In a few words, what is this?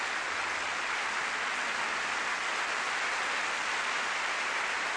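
audience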